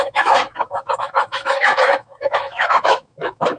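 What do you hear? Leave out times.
A metal spoon stirring thick corn batter in an aluminium pot, scraping against the pot and slopping through the batter in quick strokes.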